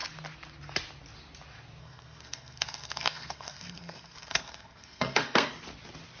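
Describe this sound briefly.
Metallic bubble-mailer envelope crinkling as fingers handle it and pick at its sealed flap, in irregular crackles.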